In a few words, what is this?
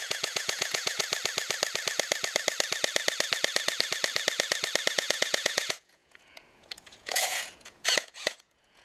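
airsoft gun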